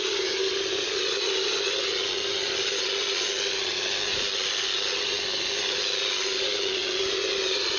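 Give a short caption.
Compressed-air spray gun spraying bedliner.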